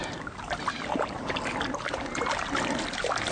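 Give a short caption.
Small stream water trickling and splashing, with many small, irregular splashes.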